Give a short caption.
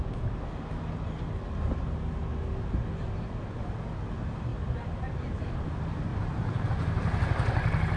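Street ambience.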